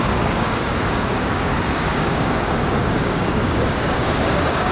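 Steady outdoor rumble and hiss with no distinct events, largely wind buffeting the microphone over distant traffic and rail noise.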